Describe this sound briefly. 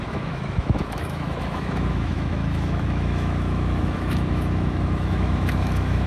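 Motorcycle engine running steadily while riding, with wind buffeting the microphone.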